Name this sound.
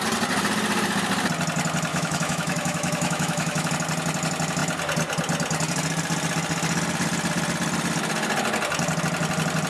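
lawn tractor engine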